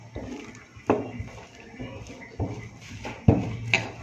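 Four sharp knocks and taps of a rolling pin against the countertop as oiled paratha dough is worked out flat, with a low steady hum coming in about three and a half seconds in.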